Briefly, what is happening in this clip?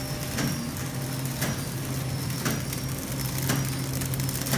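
Ameripak 40 horizontal flow-wrapper packaging machine running.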